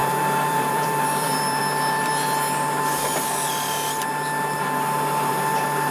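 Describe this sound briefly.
A few knocks of wood and tools being handled.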